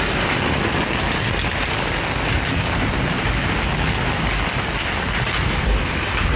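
Heavy rain falling steadily, an even dense hiss and patter. About five and a half seconds in there is a single thump, and just after it the rain abruptly turns quieter and duller.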